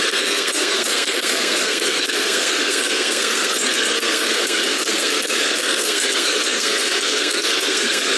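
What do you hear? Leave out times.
Rain ambience track: steady rain with many small drop ticks scattered through it.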